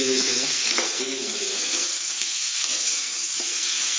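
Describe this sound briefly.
Pork pieces sizzling steadily in hot oil in a wok, with a spatula stirring them now and then.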